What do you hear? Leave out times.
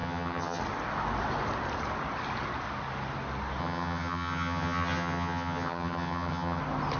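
Water sloshing, trickling and dripping from paddle strokes around a kayak and paddleboards, with a few light clicks and a low rumble that comes and goes.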